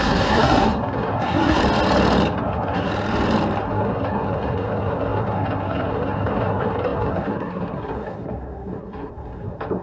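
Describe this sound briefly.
Wood lathe spinning a dry maple platter blank while a turning tool cuts its face: a rough scraping of steel on wood that swells and eases in strokes, over the steady hum of the lathe's motor.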